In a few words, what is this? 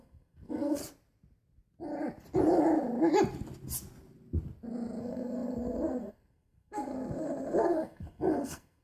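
dog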